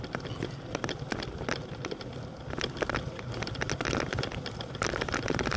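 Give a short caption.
Bicycle rolling over a wooden plank boardwalk.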